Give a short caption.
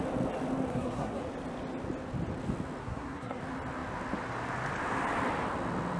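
City street traffic and wind noise heard while riding a bicycle.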